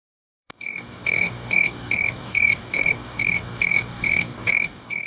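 A high-pitched chirp repeated evenly about two and a half times a second, roughly ten times, starting about half a second in and cutting off shortly before the end, over a faint low hum.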